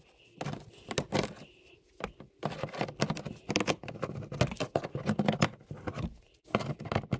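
Plastic trim-removal tool prying plastic push clips out of a car's front bumper cover and wheel-well liner: irregular plastic clicks, scrapes and rattles, with a couple of brief pauses.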